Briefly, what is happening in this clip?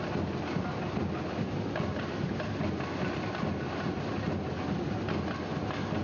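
Brazilian samba bateria playing a steady, dense groove: surdo bass drums, snare and repique drums, and metal frame shakers (chocalhos) played together.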